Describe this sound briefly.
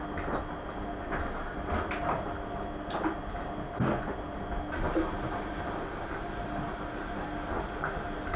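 Beko front-loading washing machine tumbling a wash.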